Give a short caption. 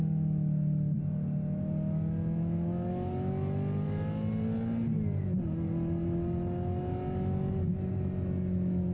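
Ferrari 348's V8 engine heard from inside the cabin while driving, its pitch rising and falling with the throttle.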